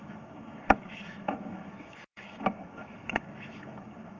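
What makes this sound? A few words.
background noise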